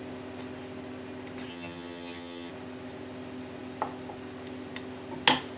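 Wooden spoon stirring thick peanut satay sauce in a stainless steel saucepan: soft squelching with a few light knocks of the spoon against the pan, the sharpest one near the end. A steady hum runs underneath.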